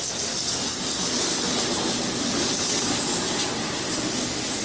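Steady noise of a train passing, a little louder in the middle.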